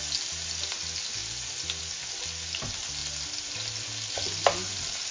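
Ground meat sizzling steadily in hot oil in a nonstick frying pan. A wooden spatula scrapes and taps against the pan a few times as the meat is broken up, with one louder tap near the end.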